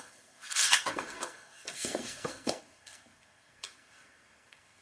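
Handling noise from a plastic-bodied gaming laptop being turned over and set down on a cardboard box: a brief rustle, a run of light scrapes and knocks, then a single sharp click.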